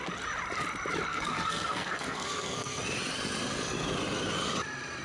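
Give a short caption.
RC rock crawler's motor and drivetrain whining as the truck crawls over and through thin ice and shallow water, with ice breaking and water splashing in bursts.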